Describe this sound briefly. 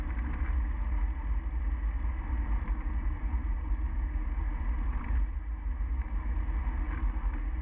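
Wind buffeting a microphone moving at speed, a loud steady low rumble with a hiss of road noise and occasional light clicks and knocks.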